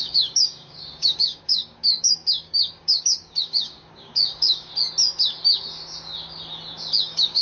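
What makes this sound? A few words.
white-eye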